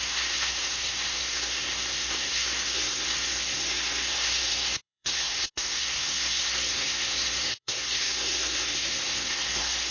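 Boneless butterfly pork chops sizzling as they sear in hot grease in a frying pan: a steady, even hiss. The sound cuts out for a moment twice, about halfway through and again near the end.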